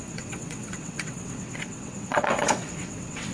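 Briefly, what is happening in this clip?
Metal hand tools and parts clinking and clicking at irregular intervals as they are handled, with a few louder clanks, over a faint steady high-pitched tone.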